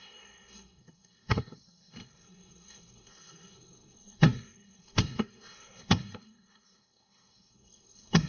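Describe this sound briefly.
Repeated hammer blows on the steel split lock ring of a Dayton-style truck wheel as it is driven down under the rim's lip.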